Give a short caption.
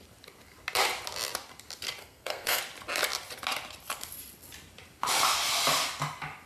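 Close-up handling of slime-making packaging: a plastic slime container being opened, a zippered fabric pouch being unzipped and small plastic tubes and packets being handled.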